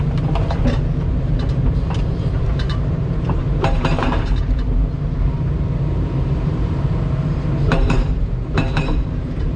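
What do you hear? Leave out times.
Kobelco 350 excavator's diesel engine running steadily while its 6,800 lb hydraulic hammer breaks concrete.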